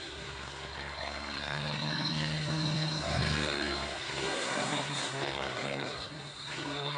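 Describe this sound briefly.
Electric Mikado Logo 600 RC helicopter flying, its Scorpion brushless motor and 623 mm Edge rotor blades giving a steady high whine over the blade noise. The sound swells and fades, dipping several times as the helicopter swoops around the field.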